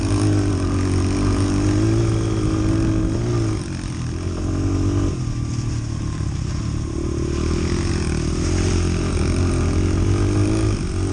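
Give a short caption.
Single-cylinder four-stroke engine of a small Honda trail motorcycle, heard close up from the bike itself as it rides over rough grass. The revs rise and fall continually as the throttle is worked, with a few brief drops in revs.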